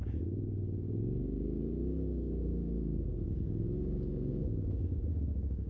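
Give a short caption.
Polaris RZR side-by-side's engine running on a trail ride, its pitch rising and falling as the throttle is worked and steadier in between, with a few faint knocks.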